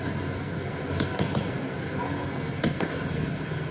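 Sharp knocks in small groups: three quick ones a little past a second in, two near three seconds, and one more near the end, over a low steady hum.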